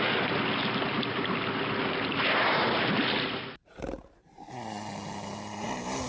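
Loud rushing, splashing seawater where whales surface, cutting off suddenly about three and a half seconds in. After a short break and a brief knock, a quieter steady rumble with a low hum of several tones follows.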